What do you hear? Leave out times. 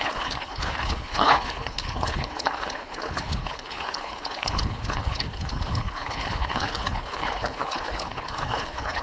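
Mountain bike rolling down a dirt singletrack: tyres crunching on the trail, with the chain and frame rattling and clicking over bumps.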